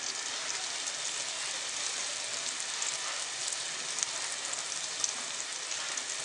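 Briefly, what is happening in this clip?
Hot oil sizzling in a shallow pan, a steady hiss with scattered small crackles, as rice-flour-coated silver bar fish (karli) pieces shallow-fry with garlic cloves.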